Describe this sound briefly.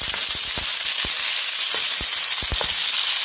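Head-on shrimp frying in hot butter and chili oil in a stainless steel wok: a steady, loud sizzle.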